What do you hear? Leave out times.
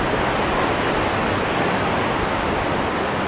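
A river rushing steadily over shallow rocky rapids, a constant even rush of water.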